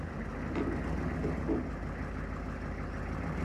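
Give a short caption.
Chevrolet M1031A CUCV's 6.2-litre diesel V8 running steadily as the truck crawls up a steep bank.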